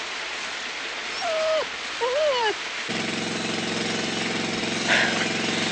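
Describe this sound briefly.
A lit fuse hissing steadily.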